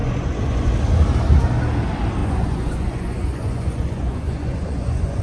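Road traffic on a city street: motor vehicle engines running with a steady low rumble that swells briefly about one and a half seconds in.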